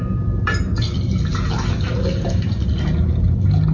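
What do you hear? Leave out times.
Coffee pouring from a coffee pot into a cup.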